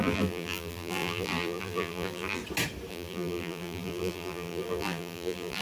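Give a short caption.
Irregular clinks and knocks of utensils against metal pots and pans, over the low bubbling of water boiling on the stove.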